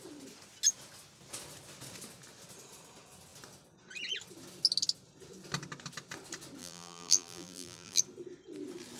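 Caged birds calling: low, wavering cooing runs on under a couple of short high chirps about three and a half to four and a half seconds in. A few sharp clicks from the cage or nest pot being handled.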